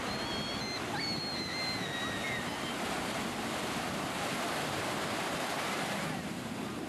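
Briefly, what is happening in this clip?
Ocean surf breaking and washing up the shore in a steady rush, with wind buffeting the microphone.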